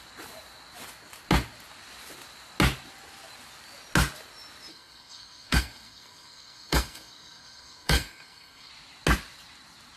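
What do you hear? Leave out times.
Machete chopping into the base of a small tree trunk.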